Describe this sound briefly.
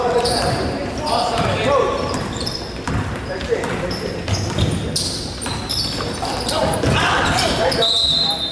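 Basketball being dribbled and bounced on a hardwood gym floor, with voices calling out and echoing through the large hall.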